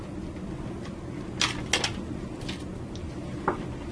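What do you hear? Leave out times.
A handful of light, scattered clicks and taps of a screwdriver and small metal parts on the circuit breaker's secondary mounting bracket.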